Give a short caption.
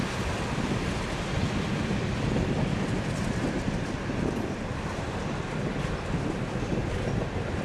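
Steady rumble and road noise from a car driving at speed beside a moving freight train of ethanol tank cars, the two blending into one continuous noise.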